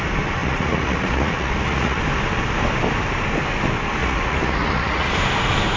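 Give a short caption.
Steady rush of tyre and wind noise inside the cabin of a car moving at speed, with no engine note standing out.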